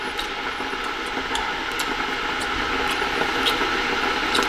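Steady background hiss with a few faint, scattered clicks.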